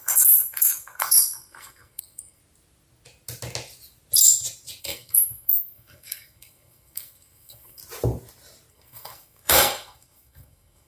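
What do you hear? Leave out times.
Irregular sharp clicks and knocks as an HP ProBook 450 G5 laptop is reassembled: the bottom cover is fitted and pressed down so its clips snap into place, with tools and small parts handled on the tabletop. A dozen or so separate clicks are spread through it.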